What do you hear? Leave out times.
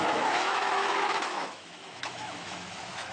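Propane-fuelled 396 V8 (12:1 compression, roller valvetrain) of a rock-crawler buggy revving hard under load as it climbs a rock ledge, the engine note rising and falling in two long pulls.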